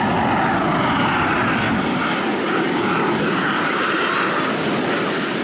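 Aermacchi MB-339 jet trainer's Rolls-Royce Viper turbojet, loud and steady as the aircraft flies a display pass. The deep rumble thins out about two seconds in as it moves away.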